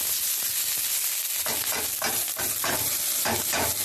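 Onion, celery, bell pepper and julienned ginger sizzling in a hot wok with little liquid, a steady hiss. From about one and a half seconds in, a wooden spatula scrapes and tosses them against the wok, two or three strokes a second.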